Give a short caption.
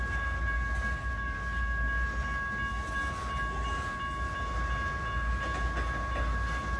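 Freight train cars, boxcars and lumber-laden centerbeam flatcars, rolling steadily through a grade crossing with a continuous low rumble.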